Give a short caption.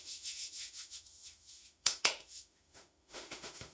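Hands rubbing together, working in hand sanitizer.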